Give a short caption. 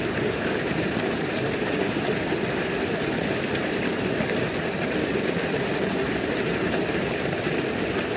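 Water pouring over a small concrete weir into a stream.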